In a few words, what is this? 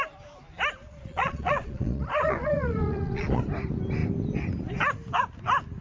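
dog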